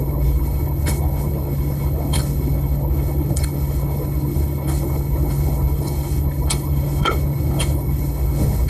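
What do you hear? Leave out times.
Eating sounds at a table: scattered sharp clicks and taps of dishes and a drinking glass.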